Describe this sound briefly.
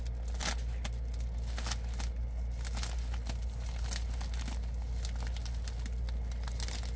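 Plastic bubble mailer being torn open and crinkled by hand, irregular crackling and scraping with a few sharp louder snaps, over a steady low hum.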